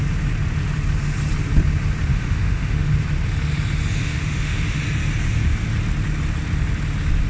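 Off-road 4x4's engine running steadily under load as it drives through shallow flood water, with a steady wash of noise over it.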